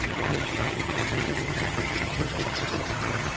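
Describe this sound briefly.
Water pouring from a pipe outlet into a concrete storage tank, a steady splashing rush.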